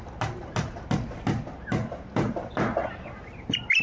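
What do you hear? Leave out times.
Caged white-eared bulbul (Baghdadi bulbul) singing.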